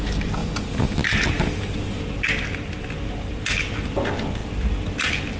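Four faint, short scratchy strikes about a second apart: a match being struck against the side of a matchbox again and again without catching.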